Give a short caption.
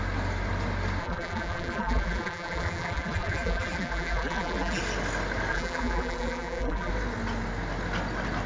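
Heavy diesel engines of earthmoving machinery (dump trucks and a bulldozer) running steadily.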